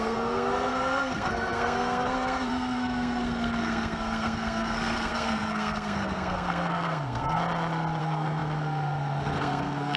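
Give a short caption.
Onboard sound of a Honda sport motorcycle's engine at speed on a track, with wind rush over the fairing. The revs climb, fall in steps through downshifts as the bike brakes into first gear, climb again.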